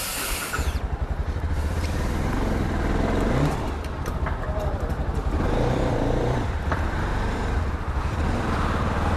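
Motorcycle engine being started with the electric starter: a short burst of noise, then the engine catches about half a second in and runs with a rapid, even pulse as the bike moves off.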